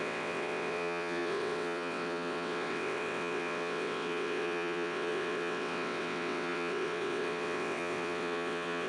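Workhorse upright vacuum running steadily as it is pushed over low-level loop commercial carpet: an even motor hum with a thin high whine over it.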